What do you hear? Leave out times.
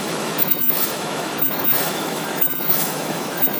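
High-speed CNC milling machine running.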